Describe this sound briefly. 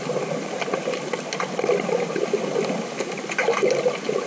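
Muffled underwater wave surge and water movement picked up through a GoPro's waterproof housing, rising and falling unevenly.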